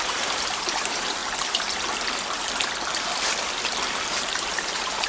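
Small woodland brook trickling steadily as it runs down into a pond.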